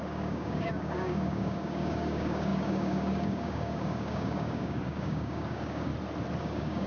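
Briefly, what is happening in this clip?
Small motorboat's engine running steadily as the boat cruises along, a constant low hum.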